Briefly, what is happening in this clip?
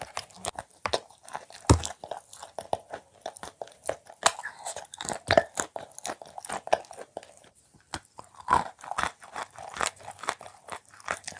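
Repeated biting and chewing of a paste-coated shortbread cookie: crisp crunches and crackles, one after another.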